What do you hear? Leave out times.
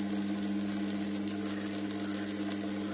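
Tabletop wet grinder running steadily, its stone rollers turning in the steel drum and grinding soaked urad dal with very little water into a thick batter: an even motor hum.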